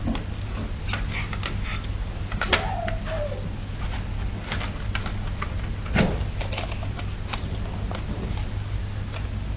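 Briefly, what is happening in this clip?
Handling of a plastic CD jewel case and its paper inserts: soft rustling of paper and scattered clicks and taps of the plastic case.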